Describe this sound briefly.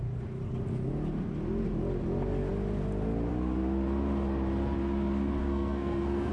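Polaris RZR side-by-side's engine running hard under load, its pitch climbing, holding and dropping back several times as the throttle is worked.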